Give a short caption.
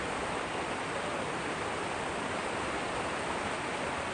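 River water rushing over a small rocky cascade right beside the microphone: a loud, steady, even rush with no breaks.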